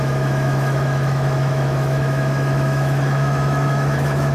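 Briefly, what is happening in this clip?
Car engine heard from on board, running at steady revs.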